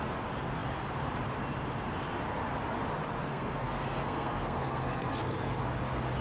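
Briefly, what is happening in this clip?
Steady outdoor background noise, an even hiss with a few faint short high chirps.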